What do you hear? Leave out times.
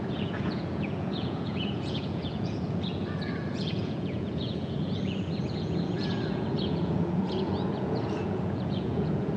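Outdoor ambience: many small birds chirping throughout, over a steady low background din.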